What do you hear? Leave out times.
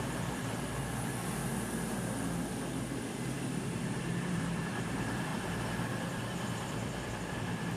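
A pair of coupled Avanti West Coast Class 221 Voyager diesel-electric trains arriving, their underfloor diesel engines running.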